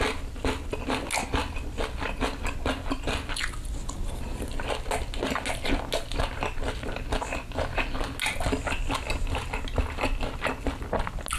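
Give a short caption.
Close-miked eating.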